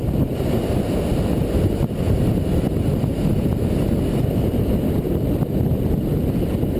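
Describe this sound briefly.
Wind noise buffeting the microphone of a bicycle descending at speed: a loud, steady, low rush with no breaks.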